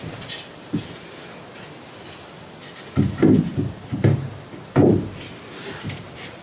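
Wooden battens knocking against the van's sheet-metal body as they are handled and fitted: a few dull thuds, two of them louder in the second half.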